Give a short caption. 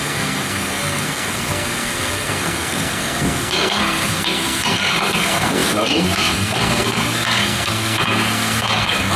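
Diced onion and cilantro sizzling steadily in oil in a stainless steel frying pan.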